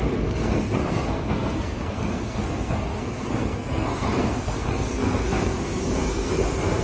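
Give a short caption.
Yokohama Municipal Subway 3000R-series train running through a tunnel, heard from inside the passenger car: a steady, loud rumble of wheels on rails and running gear.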